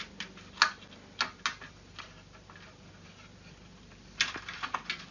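Light clicks and taps of hands handling and pressing the metal front frame of an LED floodlight, scattered at first, then a quiet stretch and a short cluster of clicks near the end.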